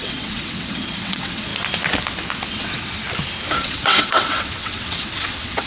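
Soil being scuffed and packed by boot around a freshly set wooden post: gritty scraping with scattered clicks, and two sharp knocks in quick succession about four seconds in.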